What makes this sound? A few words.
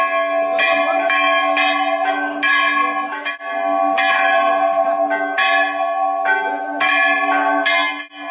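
temple bell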